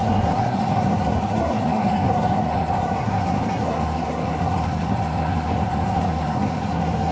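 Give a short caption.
Diesel inboard engine of a wooden abra water taxi running steadily under way, heard from aboard: a low, even drone with a thin steady whine above it.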